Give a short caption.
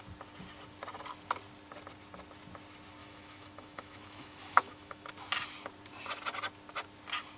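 Pencil scratching across paper in many short, irregular strokes as a freehand sketch is drawn.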